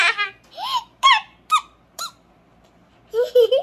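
A young girl's laughter tailing off, then a few short, high, rising vocal squeals over the next second and a half. A lower vocal sound follows near the end.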